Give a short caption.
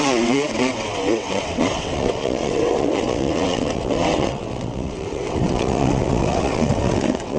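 Dirt bike engine under hard riding, its pitch rising and falling again and again as the throttle is worked on and off.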